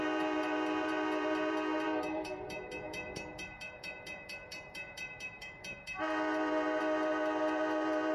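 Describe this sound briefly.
New Haven 2019 diesel locomotive's multi-note air horn sounding the grade-crossing signal: long, long, short, long, with the last blast held and growing louder as the train nears.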